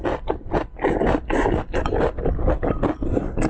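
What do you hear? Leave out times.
Close-miked chewing of soft steamed meat-filled dumplings: many quick wet mouth clicks and smacks with bites, kept up without pause.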